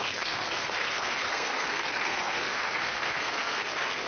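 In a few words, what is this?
audience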